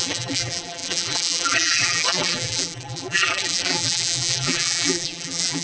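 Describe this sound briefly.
Metal cookware clattering and scraping as pans and a round tray are handled on a rug.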